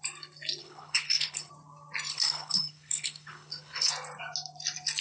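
Soaked tamarind squeezed by hand in water in a glass bowl, mashed into pulp as the seeds are worked loose: faint, short, irregular wet squelches and squishes.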